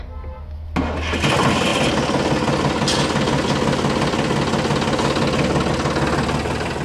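A click, then the motor of a small toy tractor starts and runs steadily as it drives off towing a loaded trolley, fading near the end.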